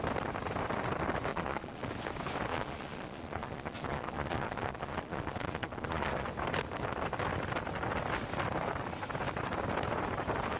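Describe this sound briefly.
A 4x4 driving a gravel trail: tyres crunching over loose gravel with scattered pings and clicks of stones, under the vehicle's running noise and wind buffeting the microphone.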